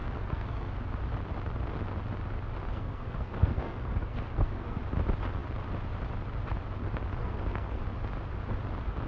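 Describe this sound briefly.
Steady hiss and low hum of an old optical film soundtrack.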